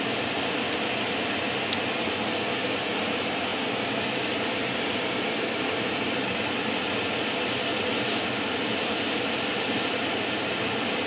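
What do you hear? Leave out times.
Steady hum of a spray booth's extractor fan, with an airbrush spraying thinned paint over it.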